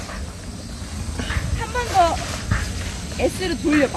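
Nylon fabric of a pop-up tent rustling as it is twisted and pressed down to fold, with quiet talk in between.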